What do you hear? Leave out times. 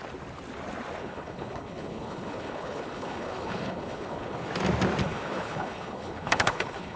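Ocean waves washing in slow surges while the timbers of a wooden sailing ship creak, with a few sharp knocks.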